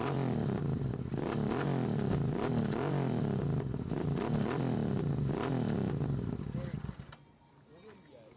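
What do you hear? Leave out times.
Motorcycle engine being revved over and over.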